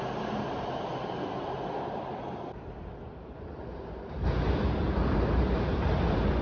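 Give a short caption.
WMATA 7000-series Metro trains running through an underground station, a steady rumble of wheels on rail.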